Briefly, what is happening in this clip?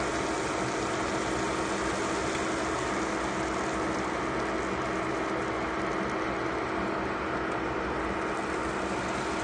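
A pot of vegetable broth simmering on a cooktop, over a steady machine hum.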